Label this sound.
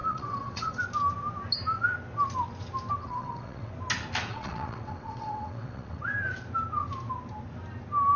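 whistling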